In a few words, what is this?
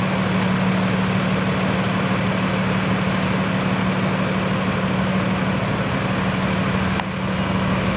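reversing alarm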